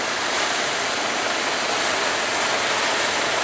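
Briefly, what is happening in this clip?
Steady rushing noise of a rough, breaking sea and wind.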